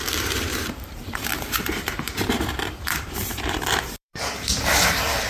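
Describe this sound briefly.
Scissors cutting a printed aquarium background sheet: short, irregular snips.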